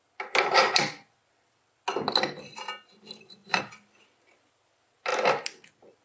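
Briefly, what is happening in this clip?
Hand-handling of bench grinder parts and grinding wheels on a wooden workbench: faint small clicks and rubs.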